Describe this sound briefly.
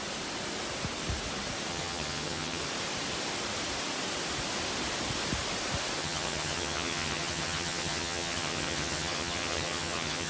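Steady rushing of canal water as a slow horse-drawn canal boat passes through a wooden aqueduct, with a few faint knocks.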